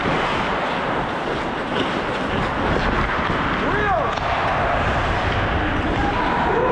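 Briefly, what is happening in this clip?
Ice hockey play heard from a helmet camera on a skating player: a steady rush of skates on the ice, broken by many sharp clacks of sticks and puck, with players' voices in the rink.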